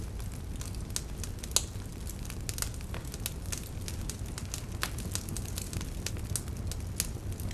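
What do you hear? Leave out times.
Wood fire crackling steadily, with frequent sharp pops and snaps at irregular intervals over a low rumble of burning.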